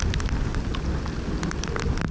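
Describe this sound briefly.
Raindrops hitting the kayak and the camera as sharp, irregular ticks, over a low rumble of wind on the microphone.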